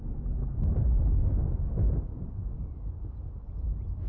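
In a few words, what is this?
thunder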